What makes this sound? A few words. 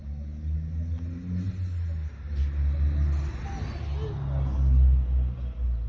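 motor vehicle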